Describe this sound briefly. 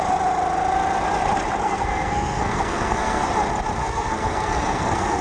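Onboard sound of a Sodikart go-kart's engine at speed, its note rising and falling with the revs as the kart runs through the corners.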